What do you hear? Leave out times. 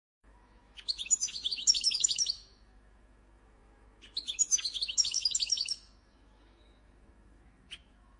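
Moroccan goldfinch (European goldfinch) singing.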